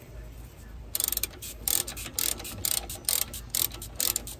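Ratchet wrench clicking in quick back-and-forth strokes, about three a second, on a brake caliper guide pin bolt, starting about a second in. The guide pin's boot and nut are spinning with the bolt, so it turns without tightening.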